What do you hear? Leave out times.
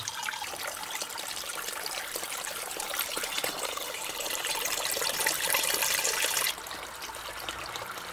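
Fermented rosehip mash and juice poured through a stainless steel sieve into a plastic fermenting drum, splashing steadily.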